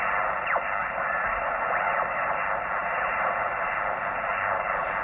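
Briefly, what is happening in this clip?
Yaesu HF transceiver's receiver audio as the dial is tuned up the 20-metre band: a steady hiss of band noise, crossed now and then by faint whistles of signals that fall in pitch as they are tuned past. This is the band's background noise floor with the powerline adapters unplugged.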